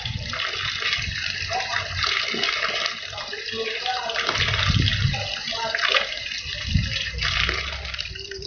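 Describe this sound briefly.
Water running from a tap and splashing as cucumbers are washed by hand in a plastic basin.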